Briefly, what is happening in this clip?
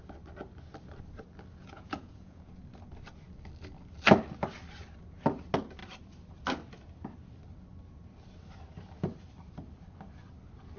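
A white cardboard Panini Luminaries card box being handled and opened: scattered knocks, taps and rubbing as the lid is worked off and the foam-padded card case inside is lifted out.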